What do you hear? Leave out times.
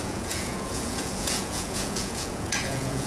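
Two steel spatulas chopping, scraping and turning fried rice on a hot teppanyaki griddle, with frequent sharp clicks of metal striking the plate over a steady sizzle.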